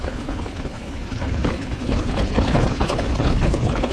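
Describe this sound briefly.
Specialized Status mountain bike riding down a rough dirt trail: steady rumbling noise from the knobby tyres over gravel and roots, with the bike rattling and wind buffeting the camera microphone.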